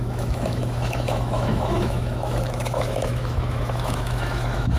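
Seasoned pork pieces stewing in a pan of browning sauce, bubbling and crackling with small wet clicks as a wooden spoon stirs and turns them, over a steady low hum. A dull knock near the end.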